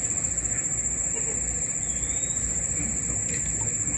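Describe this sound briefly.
Steady high-pitched chorus of insects, a single unbroken trill.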